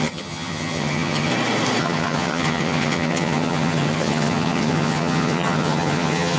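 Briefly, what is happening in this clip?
Bus ride noise from inside a moving school bus: engine and road noise with indistinct chatter of other passengers.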